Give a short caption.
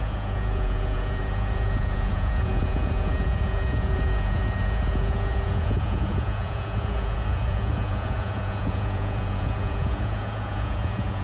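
Cat C15 (6NZ) diesel of a grapple truck idling steadily, driving the hydraulic piston pump that works the Palfinger M13A loader as it lifts a concrete block. A steady hum sits over the low engine rumble.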